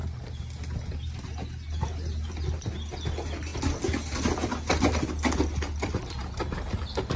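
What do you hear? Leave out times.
Horse's hoofbeats on sandy arena footing as it moves past.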